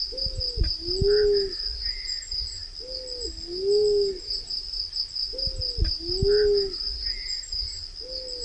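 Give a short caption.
Black-naped fruit dove calling.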